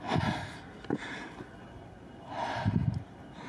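A person breathing hard, with loud puffs of breath every second or two, as from the exertion of climbing steep stairs.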